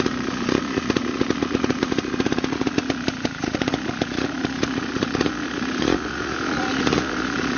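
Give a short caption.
Vintage trial motorcycle engine running, its speed rising and falling as the throttle is worked, with scattered clicks and clatter.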